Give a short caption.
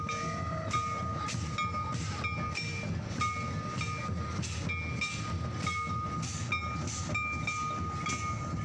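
Traditional folk drums, among them a large bowl-shaped kettle drum, beating a steady driving rhythm for a line dance, with a high held tone that keeps breaking off and starting again over the drumming.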